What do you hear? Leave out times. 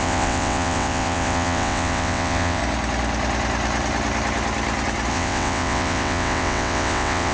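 A 1946 Caterpillar D6 crawler dozer's diesel engine idling steadily at an even pace.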